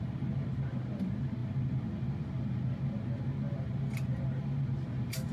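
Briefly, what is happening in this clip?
Steady low hum with a few faint clicks.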